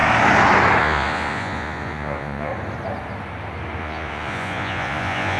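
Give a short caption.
Cars and a motorcycle driving past one after another on a road. There are about four or five passes, each a swell of engine and tyre noise that rises and fades.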